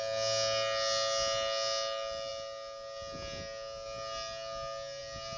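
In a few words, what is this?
siren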